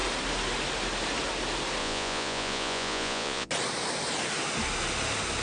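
Fast water rushing over a small weir and down a concrete channel: a steady, loud rushing noise that drops out for a split second about two-thirds of the way through.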